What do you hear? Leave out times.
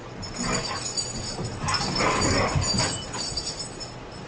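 Dogs playing together: several irregular bouts of whining and play noises with a high-pitched jingling.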